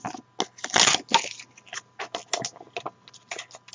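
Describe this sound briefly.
Trading cards and a clear plastic card holder being handled and set down on a table: scattered light clicks and rustles.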